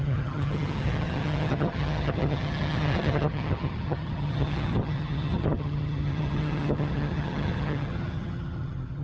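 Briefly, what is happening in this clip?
Motorhome driving along, with a steady low road-and-engine rumble.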